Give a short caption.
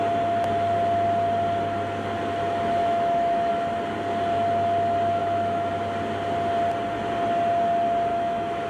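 Steady drone of aircraft engines heard from inside an airplane in flight, with a constant high-pitched tone over a low hum.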